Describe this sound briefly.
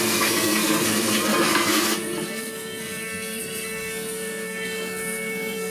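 Electric razor buzzing steadily as a man shaves.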